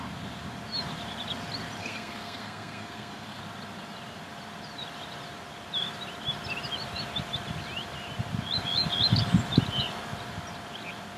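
Small birds chirping and twittering in several short bursts over a low rumble of wind on the microphone, which gusts about nine seconds in, with a faint steady hum underneath.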